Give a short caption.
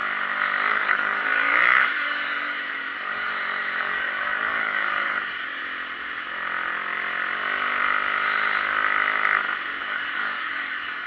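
Dirt bike engine running under way on a dirt road, its pitch rising and falling several times as the rider accelerates, shifts and eases off.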